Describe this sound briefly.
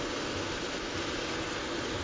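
Diced onion and frozen mixed vegetables (peas, corn, carrot) sizzling steadily in a hot camp-oven lid used as a frying pan on an induction cooker, frying off their moisture.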